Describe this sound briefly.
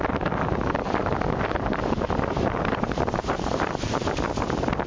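Strong wind buffeting the microphone over lake waves breaking and washing against breakwater boulders, a steady rushing noise.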